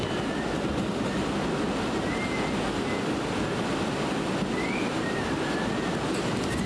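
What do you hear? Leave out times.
Inside an R179 subway car running at speed on open track: a steady rumble of wheels and running gear, with brief faint high chirps now and then.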